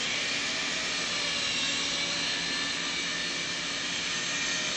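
PowerQuick battery-powered rope ascender's motor running as it hauls a person up the rope: a loud, steady high-pitched motor sound that starts at once and cuts off near the end.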